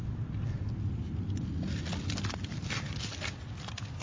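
A steady low rumble, with a cluster of sharp clicks and knocks about two to three and a half seconds in as two sheepshead and a landing net are handled on concrete.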